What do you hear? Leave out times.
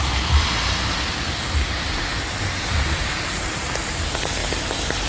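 Wind buffeting the microphone in uneven gusts over a steady hiss of rain and traffic on a wet street.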